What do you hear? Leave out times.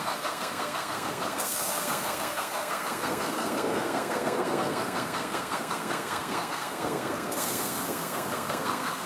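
Fire truck engines running their pumps, with a steady hiss of high-pressure water streams from the hoses and ladder nozzle.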